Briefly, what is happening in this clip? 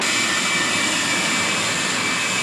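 GE J79 turbojet engine running, a loud steady roar of jet exhaust.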